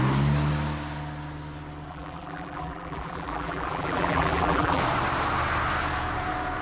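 Road traffic: a vehicle's engine rises in pitch as it speeds up and then runs steadily. About four seconds in, the tyre and road noise of a passing car swells and fades.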